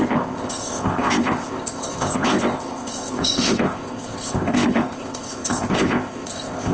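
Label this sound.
punch press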